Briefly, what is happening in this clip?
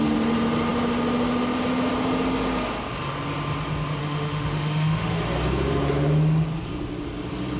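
A supercar's engine accelerating away.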